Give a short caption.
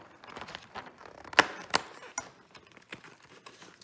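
Cardboard door of a Lindt advent calendar being pried and torn open by fingers: a run of small clicks and crackles.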